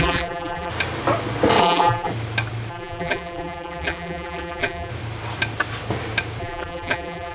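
Wheelock MT-24-LSM's xenon strobe flashing, with a sharp click at each flash about every three-quarters of a second. Each click is followed by a faint high-pitched whine rising as the strobe's capacitor recharges, audible on this older strobe, which flashes a little faster than usual. A brief louder noise comes about one and a half seconds in.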